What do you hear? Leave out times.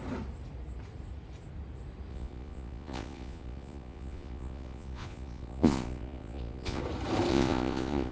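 Tile-laying work: two sharp knocks and several brief noisy scrapes or shuffles over a low steady hum.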